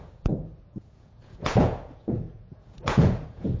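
Golf iron shots struck off a hitting mat into a simulator screen: two loud, sharp strikes about a second and a half apart, with fainter knocks between them.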